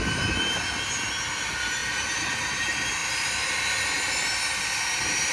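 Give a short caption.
Cessna Citation 501SP's Pratt & Whitney Canada JT15D turbofan engine spooling up, a whine that climbs slowly and steadily in pitch.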